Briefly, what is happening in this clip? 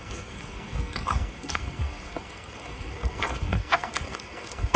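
A person biting and chewing crisp cucumber sticks: irregular crunches and mouth clicks.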